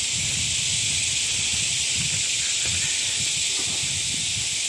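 Insects droning in a steady, high, even hiss, over low, uneven rumbling on the phone's microphone.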